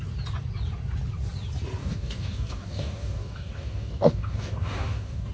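Small farm animals making faint high squeaks and chirps, with one short, louder call about three-quarters of the way through, over a steady low rumble.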